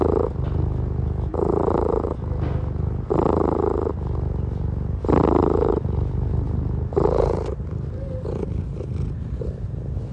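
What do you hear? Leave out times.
Domestic cat purring close to the microphone, a steady low rumble that swells with each breath.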